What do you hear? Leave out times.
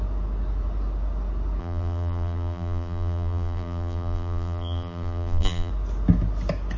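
Occasional light clinks and taps of kitchen utensils and dishes over a steady low hum.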